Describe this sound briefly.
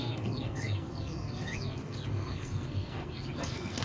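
Many caged small birds chirping, a busy run of short, quick high notes, most of them falling in pitch, over a steady low hum.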